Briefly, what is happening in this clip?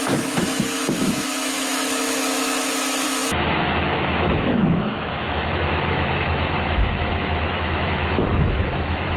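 Electric motors spinning the wheels of a four-wheeled cube shooter prototype, a steady whine and hum, with scattered knocks and thumps as cubes are fired and land on wood.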